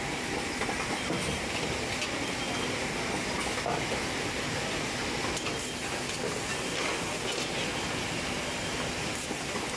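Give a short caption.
Swift SWT36120M automatic cable tie machine working on motor stator wires: a steady hiss and machine hum with several short, sharp clicks as the handheld tie gun feeds, tightens and cuts cable ties.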